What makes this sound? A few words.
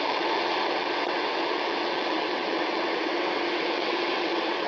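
jet engine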